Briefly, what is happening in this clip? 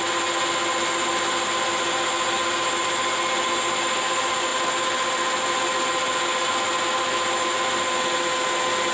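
Metal lathe starting up.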